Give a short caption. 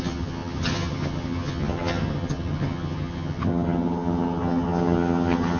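An engine running steadily.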